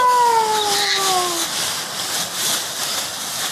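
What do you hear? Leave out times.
Dry fallen leaves rustling and crunching underfoot.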